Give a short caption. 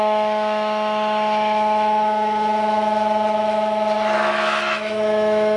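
A Warrior thickness planer running with a steady, many-pitched whine and hum.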